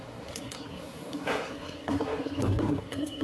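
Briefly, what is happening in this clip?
Metal lever-release ice cream scoop scraping and clicking against firm vanilla ice cream in a plastic tub.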